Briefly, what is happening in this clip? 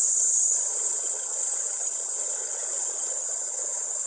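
Steady high-pitched drone of insects.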